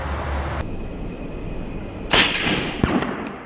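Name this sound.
pistol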